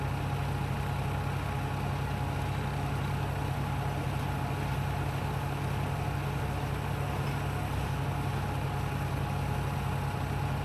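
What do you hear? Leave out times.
Tractor-driven threshing machine running at a steady speed through a long flat drive belt: a constant low engine drone with a steady higher hum, and a few sharp clicks now and then.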